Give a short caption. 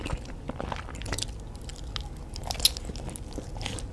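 Close-miked biting and chewing of a macaroni-and-cheese pizza slice with a bread crust: many short, sharp mouth clicks and bites follow one another.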